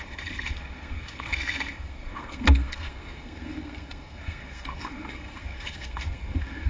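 Wind buffeting the microphone as a steady low rumble, with one sharp knock a little under three seconds in and a few faint clicks.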